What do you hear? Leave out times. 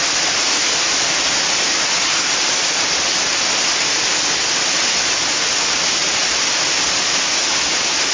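Waterfall rushing in a steady, full roar of falling water.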